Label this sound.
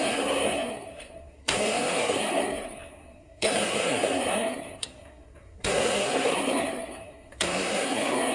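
pistol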